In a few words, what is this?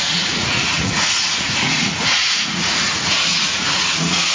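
steam locomotive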